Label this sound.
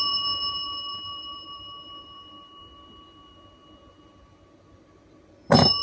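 service bell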